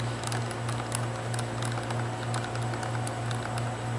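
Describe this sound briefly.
Light scattered clicks and ticks of a 2.5 mm Allen wrench turning and snugging a screw into the plastic housing of a cable tie tool head.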